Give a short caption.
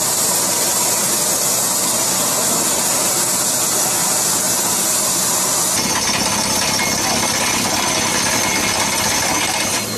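Well-drilling rig boring into the ground: the spinning drill rod hammers steadily while air blows cuttings and dust out around the hole, making a loud, continuous rattling noise with a steady hum underneath. The sound changes abruptly in tone a few times.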